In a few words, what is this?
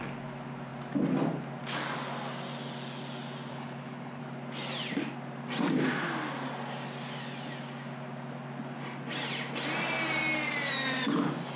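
hammer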